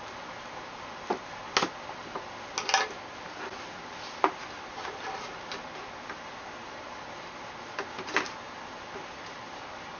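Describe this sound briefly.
Irregular sharp clicks and snips of small scissors cutting the tape on a cardboard toy box, with the box's cardboard knocked and handled between cuts.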